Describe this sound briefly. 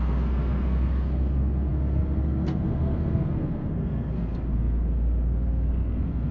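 MAN TGX truck's diesel engine and road noise heard from inside the cab while driving: a deep steady rumble.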